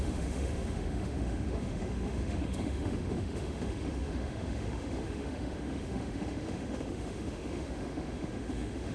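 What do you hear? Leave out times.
Freight cars, covered hoppers and tank cars, rolling steadily past: a continuous rumble of steel wheels on the rails.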